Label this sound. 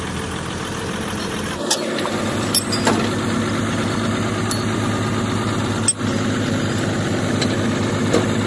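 engine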